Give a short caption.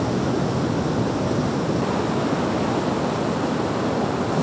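Waterfall rushing.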